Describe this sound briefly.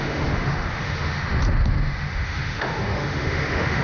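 Wind rumbling on the microphone of a camera mounted on an open slingshot ride capsule as it bobs on its cables.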